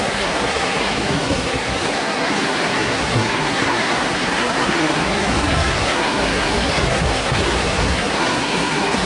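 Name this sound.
creek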